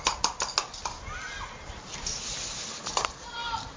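Cutlery clicking rapidly against crockery, about six light clinks a second, for roughly the first second, then a brief hiss a little past halfway, amid soft voices.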